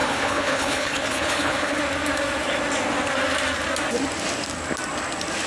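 A flying insect such as a fly or bee buzzing steadily in one even hum, with a few faint sharp ticks later on.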